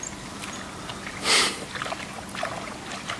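Spinning reel being cranked as a hooked fish is wound in, giving faint scattered ticking over a low background hiss. A short rushing hiss stands out about one and a half seconds in.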